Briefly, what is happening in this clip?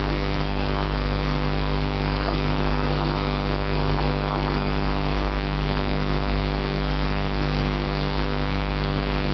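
Steady low electrical hum with hiss, the recording's own noise floor, unchanging throughout.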